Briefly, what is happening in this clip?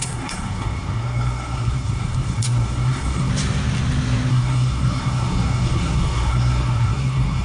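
Small hammer peening a copper rivet at the pivot of a pair of hand-forged steel scissors on the anvil.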